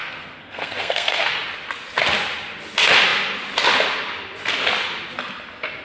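Pages of a paper textbook being flipped one after another: a run of about nine quick papery swishes, each starting sharply and fading out.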